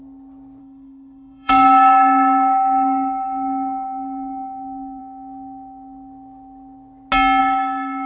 Sound effects > Objects / House appliances
BELLLrg-Blue Snowball Microphone, CU Fight, Rings, Various Nicholas Judy TDC
Various fight bell rings.
fight, Blue-Snowball, ring, bell, Blue-brand